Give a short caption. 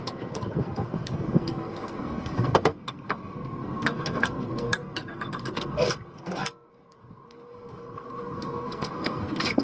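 Repeated clicks and knocks as an electric outboard's shaft, mounting bracket and round metal head cover are handled and lowered into the motor well, over a steady mechanical hum.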